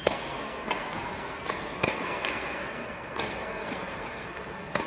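Tennis ball in a doubles rally: racquet strikes and court bounces, a sharp knock every second or so.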